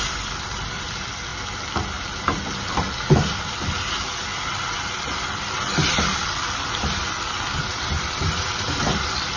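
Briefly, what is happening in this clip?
Chicken pieces sizzling as they fry in oil and spice masala in a nonstick saucepan, stirred with a silicone spatula, with soft scrapes and taps against the pan.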